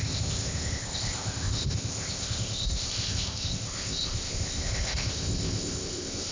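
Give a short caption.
Steady high-pitched insect drone, with scattered faint bird chirps and a few soft low thumps.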